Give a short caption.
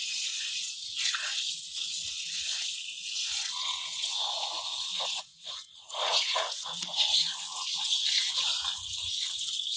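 Jet of water from a small handheld sprayer hissing steadily as it blasts mud off plastic toy trucks, with splashing and spatter off the toys and a brick wall.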